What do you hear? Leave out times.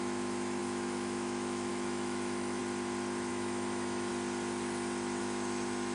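A steady hum of several constant tones over an even hiss, unchanging throughout.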